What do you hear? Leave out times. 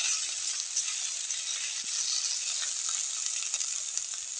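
Oil sizzling steadily in a metal pan as garlic, green chilies and tomato pieces fry, with a spatula scraping and tapping against the pan now and then as they are stirred.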